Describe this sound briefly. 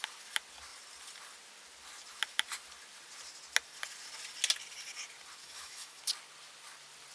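Apple Pencil tip tapping on an iPad's glass screen: irregular light clicks, some in quick clusters, over a faint hiss.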